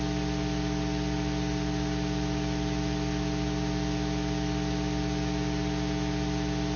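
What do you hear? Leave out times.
Steady electrical hum with several constant tones over a hiss of static, unchanging throughout, typical of mains hum and noise in the recording or sound system.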